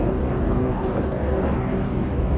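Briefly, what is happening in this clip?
A large engine running steadily, a deep even hum.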